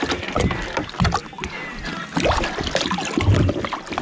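Hands working a rubber-coated landing net in the water alongside a boat, with a musky in it: scattered short clicks and knocks and water splashing, with a heavier thump about three and a half seconds in.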